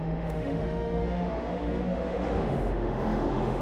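BMW S1000RR inline-four superbike engine running at a steady idle with a deep, even rumble.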